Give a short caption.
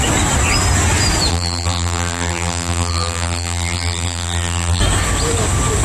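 Small birds chirping repeatedly over a steady low rumble of outdoor background noise.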